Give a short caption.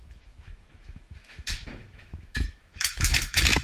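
Tokyo Marui Recoil Shock electric-blowback M4 airsoft rifle firing short full-auto bursts of rapid clicking shots. There are about five bursts.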